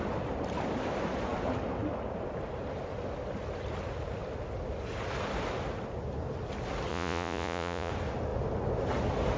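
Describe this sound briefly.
Rushing wind noise that swells and fades several times, with no motor or propeller whine heard.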